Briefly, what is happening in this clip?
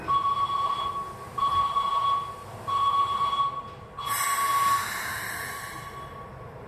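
Train sounds at a station platform.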